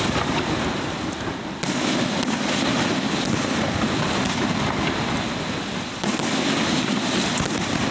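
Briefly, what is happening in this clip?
Aerial firework shells bursting overhead in a dense, continuous barrage of crackle and bangs.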